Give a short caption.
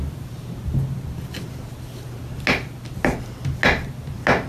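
Kitchen knife cutting a crumbly Lush bubble bar on a wooden cutting board.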